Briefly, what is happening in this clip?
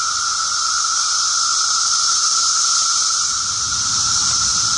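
Chorus of periodical cicadas.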